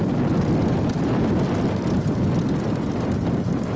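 Loud, steady rumble of vehicles running alongside a galloping bullock racing cart.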